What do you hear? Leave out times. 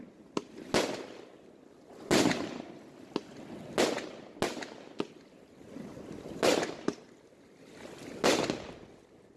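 Aerial fireworks firing shot after shot.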